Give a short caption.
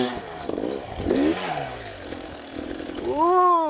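Dirt bike engine running, mostly at a steady idle, with several sharp throttle blips that rise and fall in pitch as the bike is hopped up onto a log.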